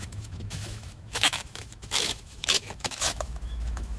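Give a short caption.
Thin plastic masking sheet crinkling and rustling in sharp, irregular crackles as it is handled and smoothed over a car's windows.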